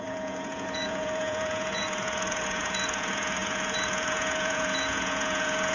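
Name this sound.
machine hum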